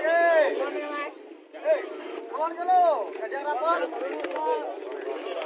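Men's voices shouting drawn-out calls, each rising and then falling in pitch, over the murmur of a crowd.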